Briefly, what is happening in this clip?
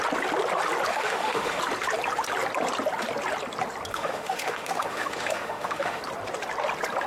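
Gentle water lapping and trickling.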